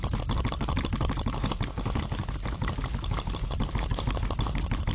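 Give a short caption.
Small electric motor of a miniature concrete mixer running steadily, turning its drum of wet concrete with a fast, dense clatter of gears.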